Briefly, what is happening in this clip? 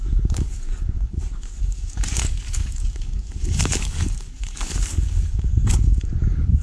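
Footsteps crunching and dry grass and weed stems brushing and crackling against legs as someone climbs a slope and walks through a dry field.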